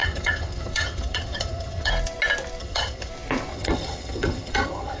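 Diced onion being scraped off a plate into a hot oiled frying pan: irregular sharp clicks and taps against the plate and pan, over a light frying crackle.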